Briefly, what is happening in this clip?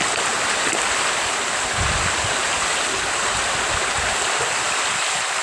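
Creek water flowing, a steady wash of water noise.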